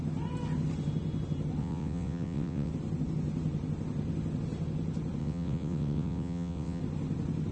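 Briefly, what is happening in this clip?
A steady low hum that holds one pitch.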